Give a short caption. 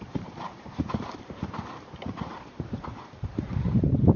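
Hoofbeats of a horse trotting on a sand arena: a steady run of soft thuds.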